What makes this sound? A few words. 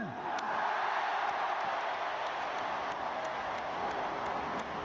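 crowd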